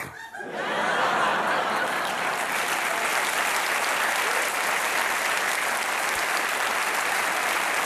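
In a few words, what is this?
applause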